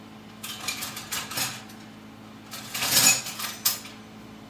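Metal cutlery clattering as someone rummages through utensils looking for a butter knife: a spell of rattling about a second in, then a louder clatter about three seconds in ending in a sharp clink.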